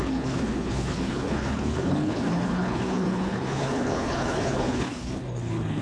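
Personal watercraft engine running hard, its pitch shifting as the craft banks through a turn, with water splashing. The sound dulls briefly about four and a half seconds in.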